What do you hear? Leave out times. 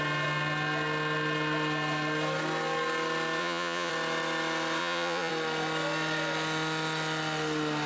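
Portable fire pump's engine running flat out at a steady high pitch, driving water through the hoses to the two jets.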